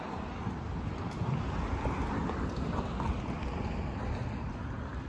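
Street ambience: wind rumbling on the microphone over a steady hum of traffic, swelling a little midway.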